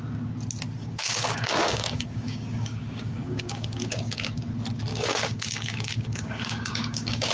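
Plastic snack and candy wrappers crinkling in a few short rustles, over a faint steady low hum.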